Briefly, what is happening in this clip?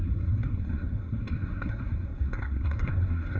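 Steady low wind rumble on a GoPro's microphone while riding a mountain bike fast, mixed with tyre noise and crackle from the bike rolling over concrete.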